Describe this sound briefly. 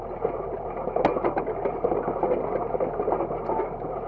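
Disc harrow towed by a Universal DT445 diesel tractor, its steel discs cutting and turning clods of soil: a steady grinding clatter full of small knocks.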